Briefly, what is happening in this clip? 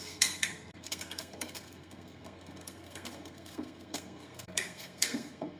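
Irregular light clicks and clinks, like small hard objects being handled.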